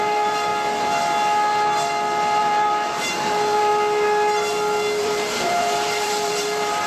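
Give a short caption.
Sawmill machinery running with a steady, high, multi-toned whine over a mechanical noise bed.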